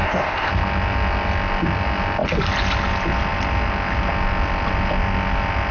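Steady hum of several held tones over a low rumble, with one short knock a little under two and a half seconds in.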